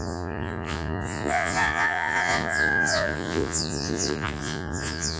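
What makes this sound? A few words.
rooster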